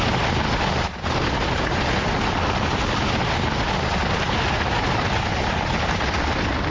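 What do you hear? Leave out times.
Camouflaged Ford Bronco prototype driving, heard as a loud, steady rumble of engine and road noise.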